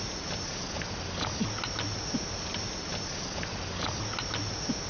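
Steady high insect drone, with scattered light clicks and knocks as bamboo shoots are handled and set down on a rack of wooden sticks over embers.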